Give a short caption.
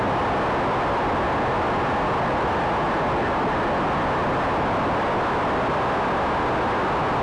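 Twin-propeller radio-controlled model of a Canadair CL-415 in flight, heard from a camera on its wing: a loud, steady rush of propeller and wind noise with a faint steady whine from the motors.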